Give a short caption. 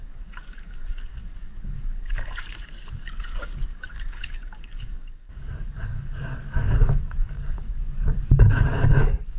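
River water splashing and sloshing close to the microphone as a man wades and gropes by hand for prawns.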